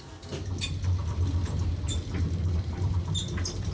Sound effects > Other mechanisms, engines, machines
MACHElev Opening-Closing-Close Up GILLE DüSSELDORF Zoom H3VR 2025-11-27 BFormat 1.1 16
Ambisonics Field Recording converted to B-Format. Information about Microphone and Recording Location in the title.
3D, ambisonics, binaural, elevator, spatial